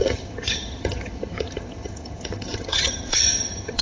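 A spoon scraping and knocking against a bowl and a plastic blender chopper jug as diced raw chicken breast is tipped in: several sharp clinks and knocks with soft handling noise between, the loudest a little after three seconds in with a short ring.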